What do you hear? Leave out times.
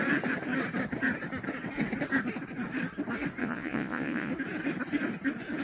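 A flock of ducks quacking and chattering without a break, many calls overlapping.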